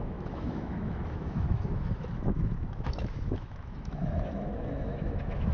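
Wind buffeting a GoPro's microphone, a steady low rumble, with a few faint clicks from the camera being handled.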